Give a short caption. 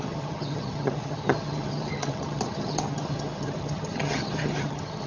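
Small metallic clicks and ticks of a jeweller's screwdriver and tweezers on the metal lens body as tiny screws are set into the back of a Kodak Retina-Xenar lens.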